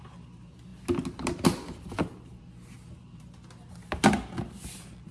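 Knocks and clatter of a large plastic sugar bin being handled: its lid is worked and the bin is picked up off the counter. The knocks come in two bunches, about a second in and again around four seconds.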